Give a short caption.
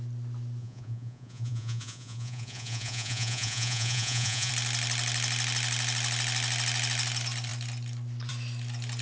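A 1938 Kenmore straight-stitch sewing machine stitching a seam. Its motor drives the handwheel through a small motor pulley pressed against the wheel, with no belt.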